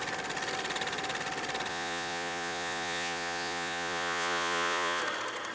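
Film projector running with a rapid, steady mechanical clatter, fading out near the end.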